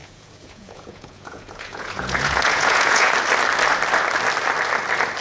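Audience applauding. It starts about one and a half seconds in, swells quickly, and begins to die away near the end.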